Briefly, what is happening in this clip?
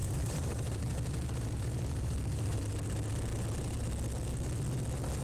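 Kawasaki Vulcan 1500 V-twin motorcycle engine running steadily as the bike rides along at a low, even pace, loud and deep.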